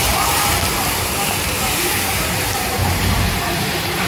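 Kadhi batter sizzling with a steady hiss as it is poured into a kadai of hot ghee-and-oil tempering.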